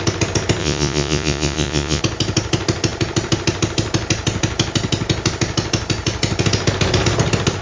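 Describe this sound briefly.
Homemade single-cylinder overhead-cam engine running steadily with a rapid, even rhythm of firing pulses.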